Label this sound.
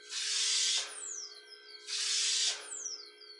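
spray gun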